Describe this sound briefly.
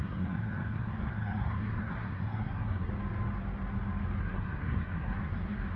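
Diesel locomotives of a heavy coal train running, with a steady low engine drone over rail and wheel noise.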